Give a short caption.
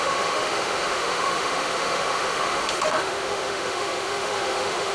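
Milling machine spindle running steadily, cutting into a stripped main-bearing-cap bolt hole in a cast-iron Chevrolet 4.3 V6 block, with a steady hum and whine.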